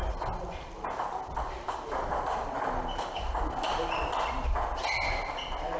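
Table tennis balls clicking off paddles and tables in quick, irregular succession as several rallies are played in the hall.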